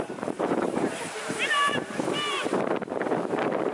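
Players and spectators shouting across a rugby pitch, with wind on the microphone. Two high, held calls stand out in the middle.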